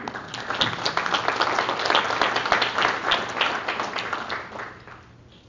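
Audience applauding, many hands clapping together, dying away over the last second or so.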